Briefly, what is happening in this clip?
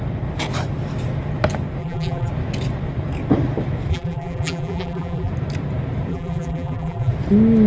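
Someone eating fried rice: a metal spoon and fork clicking and scraping in a styrofoam food container, and chewing, over a steady low hum.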